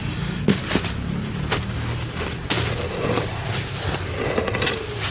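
Hoe chopping into red soil and cassava roots while the tubers are dug out: a sharp strike under a second in, then several softer chops about a second apart.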